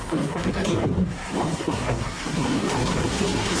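Cabin noise of a car driving along a rutted lane of wet slush and ice: engine running and tyres churning and splashing through the slush, with an uneven, rumbling loudness.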